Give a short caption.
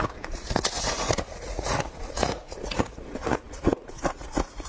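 Shaved ice being bitten and chewed close to clip-on microphones: a dense, continuous run of crisp crunches.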